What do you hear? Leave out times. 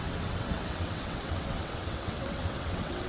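Bigăr waterfall: water falling in thin streams and a main cascade over a moss-covered rock mound into a pool, making a steady rushing splash.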